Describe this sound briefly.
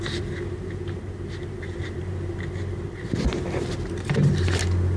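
Steady low background hum in a small room.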